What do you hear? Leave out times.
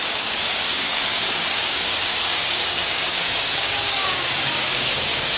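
A small waterfall pouring into a rocky pool: a steady, full rush and splash of falling water with no break.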